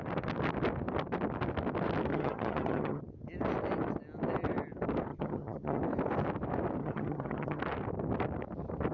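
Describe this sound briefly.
Strong gusting wind buffeting the microphone with a heavy, low rumbling roar.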